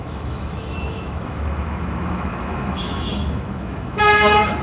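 One short, loud, horn-like honk about four seconds in, over a steady low background rumble.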